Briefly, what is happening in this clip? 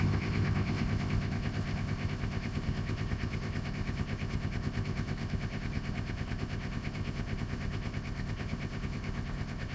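Small diesel engine of a Carrier ComfortPro truck auxiliary power unit running steadily.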